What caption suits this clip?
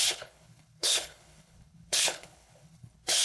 Sound effects > Objects / House appliances
Perfume Cologne Spray
A perfume bottle spraying. Cologne. Spritz. Body Mist. Before a date. After a shower. Into a love letter. Whatever you'd like! Enjoy! :) Recorded on Zoom H6 and Rode Audio Technica Shotgun Mic.
cologne, perfume, spraycan, spraying, spritz